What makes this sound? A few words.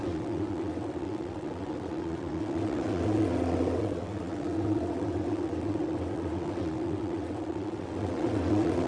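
boat engine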